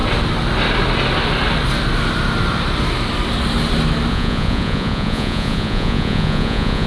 陳氏宗祠, Jincheng Township - In front of the traditional architecture
In the street, In front of the traditional architecture, Traffic Sound